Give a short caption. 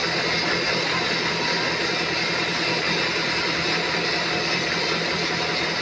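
Sawmill saw running steadily as it cuts a teak log.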